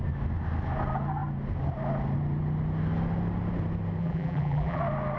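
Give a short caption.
1992 Corvette's V8 engine pulling hard on an autocross run, its pitch rising and falling again and again as the driver accelerates, shifts and lifts between cones. Short bursts of tyre squeal come through in several corners.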